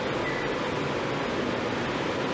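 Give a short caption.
Steady, even rushing room noise in a classroom, with no distinct events.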